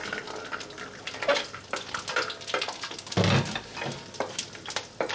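Whole spices and dried limes sizzling in hot sunflower oil in a wok, stirred with a wooden spatula, with scattered clicks and one louder knock about three and a half seconds in.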